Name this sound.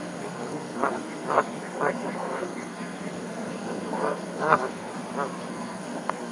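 waterfowl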